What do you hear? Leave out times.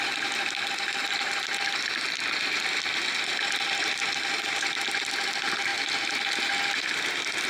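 Underwater coral-reef ambience picked up by a waterproof compact camera: a steady hiss with a dense crackle of clicks, typical of snapping shrimp.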